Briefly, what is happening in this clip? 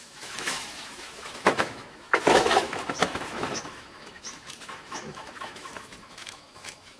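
Dry leaves and plant stalks rustling and tearing in irregular bursts as plants are handled by hand.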